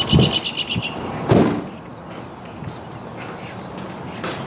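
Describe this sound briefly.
2015 Lexus ES 350's parking brake being set with a quick run of ratchet clicks.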